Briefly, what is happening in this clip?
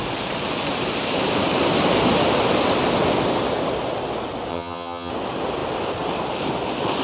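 Sea waves breaking and washing against the foot of a sea wall, in two surges.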